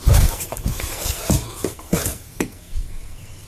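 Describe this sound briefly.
A large plastic bottle of cooking oil being handled and lifted out of a cardboard box: plastic rubbing and scraping against cardboard.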